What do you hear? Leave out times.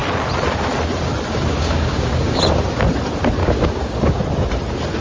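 Loud wind buffeting the microphone aboard an aluminum boat underway. A rushing noise sits over a steady low rumble of the boat running across the water.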